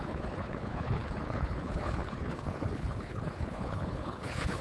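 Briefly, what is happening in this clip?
Wind buffeting the microphone from a moving car, over the steady hiss of tyres on a wet road.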